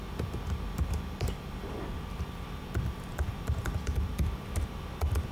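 Typing on a computer keyboard: irregular keystrokes, sparse at first and coming quicker in the second half.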